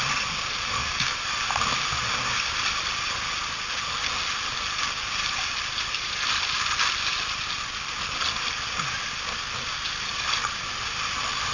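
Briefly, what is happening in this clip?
Steady rush of moving river water around a kayak, with a few sharp knocks and splashes.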